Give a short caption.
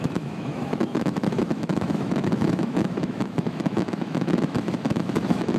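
Fireworks show.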